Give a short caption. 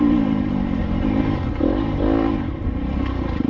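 Enduro motorcycle ridden hard, its engine revving up and down with constant throttle changes.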